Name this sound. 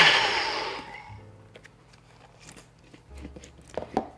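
blender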